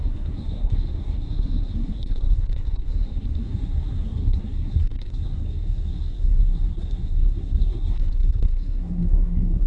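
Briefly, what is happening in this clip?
LiAZ-4292.60 city bus under way, heard from inside the passenger cabin: a steady low rumble of engine and road.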